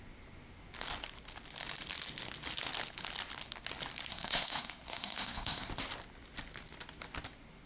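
Plastic wrapper of an Oreo cookie pack crinkling and tearing as gloved hands pull it open. It starts about half a second in and stops shortly before the end, with one sharp crack midway as the loudest moment.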